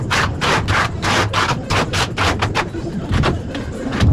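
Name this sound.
trowel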